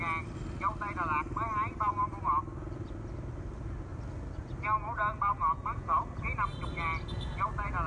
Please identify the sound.
Speech > Solo speech
Giao Mẫu Đơn Bao Ngọt Bán Xổ.
Man sell strawberry say 'Giao mẫu đơn bao ngọt, bán xổ. Một ký 50 ngàn. Dâu tây Đà Lạt mới hái, bao ngon bao ngọt'. Record use iPhone 7 Plus 2025.01.03 17:12
business, male, man, sell, strawberry, voice